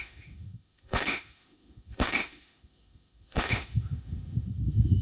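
KWA Kriss Vector gas-blowback airsoft SMG firing single shots on green gas: four sharp cracks of the shot and cycling bolt, spaced unevenly about a second apart.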